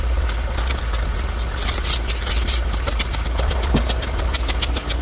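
Steel shovel digging into stony dirt: gritty scraping and crunching with many small clicks of stones, busier from about one and a half seconds in, over a steady low rumble.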